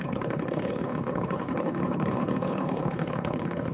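Small air-cooled engines of BT9-class racing speedboats running steadily, with a dense, rapid firing.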